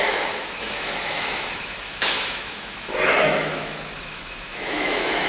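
Heavy, forceful breathing of a man straining through hanging leg raises on a pull-up bar: several breaths, each about half a second long. There is one sharp click about two seconds in.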